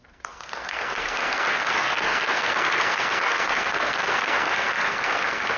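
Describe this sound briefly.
Audience applauding.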